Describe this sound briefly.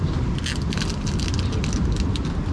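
Steady low outdoor rumble with scattered faint crackling clicks throughout.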